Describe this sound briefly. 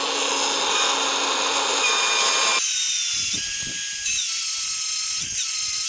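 Magnetic drill with an annular cutter boring a 1-inch hole through 1/4-inch steel plate. The motor runs with a steady whine.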